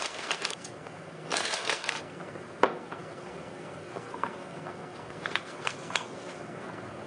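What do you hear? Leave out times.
Pot of chicken soup bubbling at a boil.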